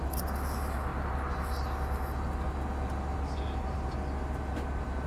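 Airbus A320 cabin noise in flight, heard inside the cabin: a steady deep rumble and rush of air with a couple of faint, steady whining tones.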